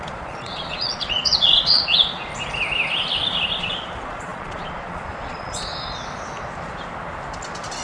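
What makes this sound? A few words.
bird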